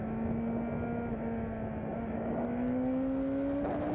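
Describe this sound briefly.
Kawasaki Z900's 948 cc inline-four engine accelerating.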